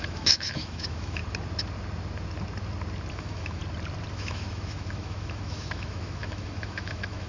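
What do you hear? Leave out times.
Small water sounds against a wooden boat's hull: scattered light ticks and patter over a steady low rumble.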